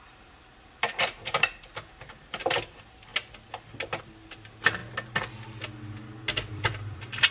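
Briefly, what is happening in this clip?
Kitchen handling sounds: scattered clicks and knocks of utensils and a tilt-head stand mixer against a stainless steel bowl.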